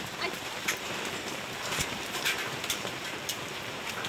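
Heavy rain with hailstones falling: a steady hiss with sharp, irregular hits scattered through it.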